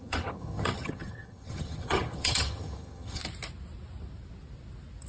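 A click-type torque wrench working a connecting-rod nut: a string of sharp, irregular metal clicks, two louder ones about two seconds in, as the rod bolts are brought up to 50 ft-lbs.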